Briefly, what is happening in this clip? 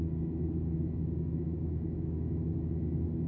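Steady drone of a jet airliner's turbofan engines heard inside the cabin: a deep hum with several low, unchanging tones over a rushing noise.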